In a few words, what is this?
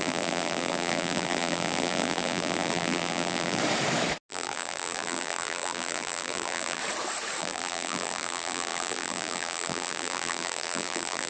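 stream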